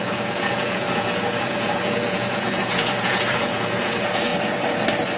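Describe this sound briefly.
Steady mechanical hum of kitchen equipment, like a fan or refrigeration unit.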